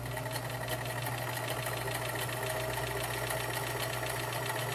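Kenmore model 1946 convertible free-arm sewing machine running at a steady speed, sewing a zigzag stitch: an even motor hum with a fast, regular ticking of the needle strokes.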